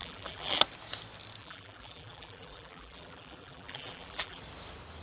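A few footsteps on rubble-strewn ground: sharp single steps or snaps about half a second in, again shortly after, and once more near the end, over a faint outdoor background.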